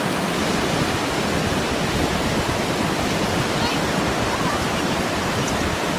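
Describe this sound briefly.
Ocean surf breaking on a sandy beach, a steady wash of waves, with wind on the phone's microphone.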